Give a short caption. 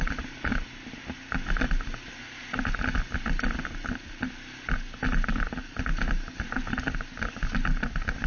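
Off-road vehicle's engine running under way on a rough dirt trail, buried under heavy, gusty wind buffeting on the helmet camera's microphone, with many quick knocks and jolts.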